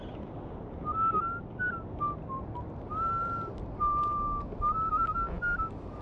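A person whistling a tune: a single clear pitch stepping up and down through short and held notes, drifting lower toward the end, over a steady low background rush.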